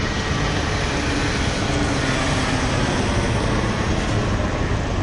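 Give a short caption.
Steady road-traffic noise from passing cars and trucks, a continuous low rumble.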